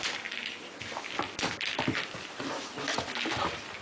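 Irregular taps and knocks, a few of them sharp clicks, as a Siberian husky puppy pushes a treat-dispensing ball around.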